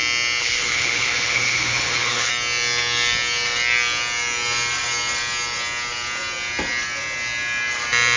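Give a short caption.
Corded electric hair clippers buzzing steadily as they cut short hair close to the scalp.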